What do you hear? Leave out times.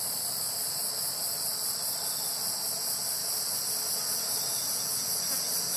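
Chorus of crickets trilling.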